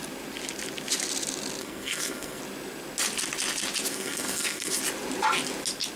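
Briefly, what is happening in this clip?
Light metal clicks and clinks of nuts being turned onto a threaded steel bolt by hand. Earlier there is a run of rapid clicks.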